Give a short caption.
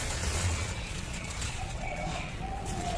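Soft crinkling of a thin plastic bag being untied and peeled open from around a plant's root ball. Faint bird calls in the background.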